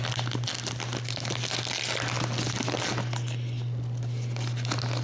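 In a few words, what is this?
foil wrapper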